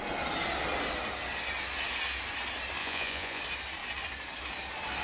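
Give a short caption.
Double-deck TGV Duplex high-speed train passing close by at speed.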